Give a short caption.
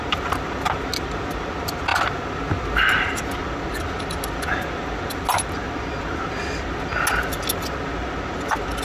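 Small metal parts of an antique pistol lock and a steel spring clamp clicking and clinking as they are handled, while the clamp is worked to compress the pistol's mainspring. The sharp clicks come singly at irregular intervals, about a dozen of them.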